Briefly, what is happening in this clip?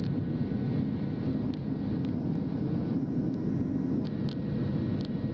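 Steady cabin roar of a Boeing 737-800 airliner in flight during the descent to land: CFM56 engine noise and rushing airflow heard through the window seat.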